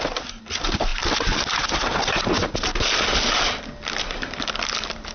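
White cardboard mailer box being folded and handled on a wooden table, with scraping, creasing and taps of the cardboard and a crinkling rustle, loudest in the middle.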